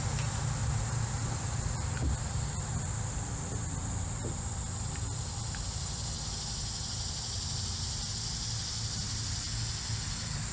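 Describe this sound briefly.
Shallow creek water trickling and sloshing around a wading angler's legs, over a steady high-pitched drone of insects.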